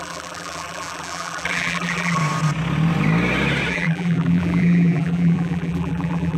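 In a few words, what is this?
engine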